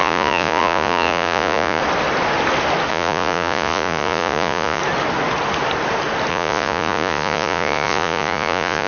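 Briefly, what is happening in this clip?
Gulls calling in short cries.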